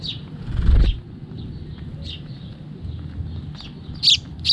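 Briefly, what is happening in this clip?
House sparrows chirping, many short, rapid chirps from several birds. A few low flutters of wings break in as birds fly in and out.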